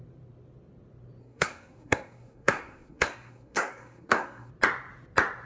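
Hand claps keeping a steady beat, about two a second, starting about one and a half seconds in; eight claps in all.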